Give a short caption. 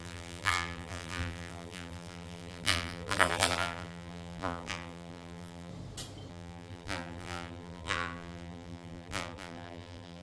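Metal objects clinking and clattering irregularly as they are handled, in scattered bunches of sharp knocks with a short ring, over a steady low hum.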